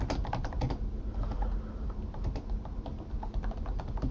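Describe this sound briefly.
Continuous typing on the rubber-dome chiclet keys of a Microsoft All-in-One Media Keyboard: a fast, quiet patter of soft key clicks, with one sharper key strike late on.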